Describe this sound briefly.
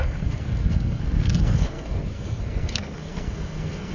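Four-wheel drive coming down a steep, rocky dirt track, its engine running low under a heavy, uneven rumble, with a few sharp clicks scattered through.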